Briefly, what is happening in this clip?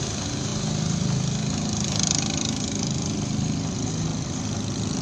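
A small engine running steadily, a low even drone.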